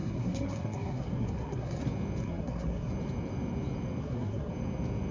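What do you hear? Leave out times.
Cabin noise of an E7/W7-series Hokuriku Shinkansen train braking into a station: steady rumble of the running gear, with a faint whine that falls slowly in pitch as the train slows toward a stop.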